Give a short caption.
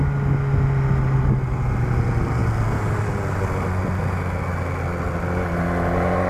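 BMW S1000R's inline-four engine heard from on the bike while it is ridden.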